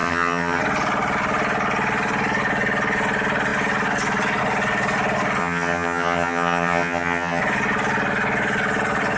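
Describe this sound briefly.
Rock crushing and screening plant running steadily: a constant machine drone under the dense rattle of broken stone shaking across a vibrating wire-mesh screen and tumbling off the discharge chute.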